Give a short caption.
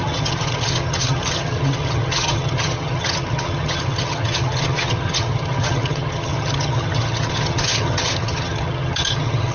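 Aluminium hair-colouring foils being handled and folded, giving scattered small crinkles and clicks.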